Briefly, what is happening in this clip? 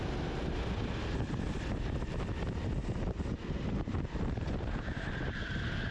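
Sodi SR4 390cc rental kart's four-stroke single-cylinder engine running at race pace on track, under a steady, loud rush of noise.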